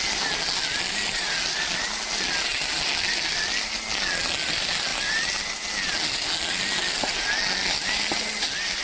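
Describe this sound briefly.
Greenworks 40V battery-powered grass trimmer running at speed and cutting through tall grass: a high electric motor whine that wavers up and down, over the hiss and swish of the spinning head in the grass.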